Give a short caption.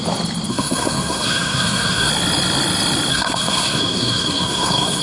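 Steady chorus of insects: an even high trill.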